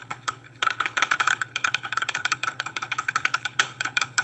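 Metal spoon stirring powdered gelatin into water in a small ceramic bowl, clinking and scraping against the bowl in faint, rapid clicks that stop near the end.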